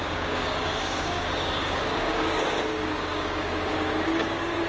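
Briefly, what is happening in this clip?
Doosan DX225LC excavator's diesel engine and hydraulics running steadily under load, with pitched tones that rise and fall as it digs, swings and dumps soil into a dump truck.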